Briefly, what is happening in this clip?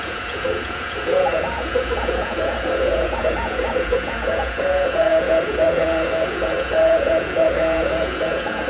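Stepper motors of a Two Trees Sapphire Plus 3D printer singing as the print head makes fast moves at 130 mm/s.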